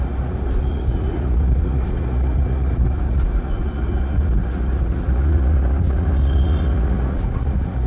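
Yamaha R15M motorcycle's single-cylinder engine running on the move, under a heavy, uneven rumble of wind on the microphone.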